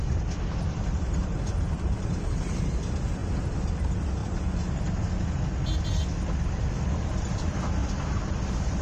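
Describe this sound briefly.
Mahindra Thar being driven, heard from inside: a steady, heavy low rumble of engine, tyres and wind noise.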